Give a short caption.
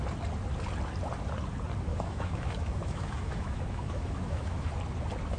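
Small wind-driven waves lapping and splashing at the water's edge.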